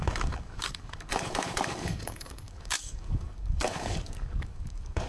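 Rifle shots at irregular intervals, about eight of them, some louder than others.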